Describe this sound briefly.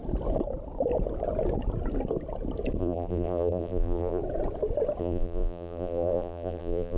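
A swimmer's arm strokes and kicks heard underwater through a waterproof camera housing.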